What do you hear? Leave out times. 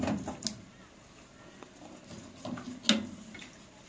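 Kitchenware handled on a gas stove.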